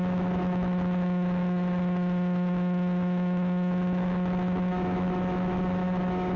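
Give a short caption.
Motorcycle engine running at a steady cruise: a very loud, steady drone with wind rush.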